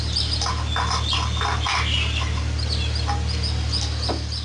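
Small birds chirping here and there in the background, with a few light clinks and knocks as metal engine parts are handled, over a steady low hum.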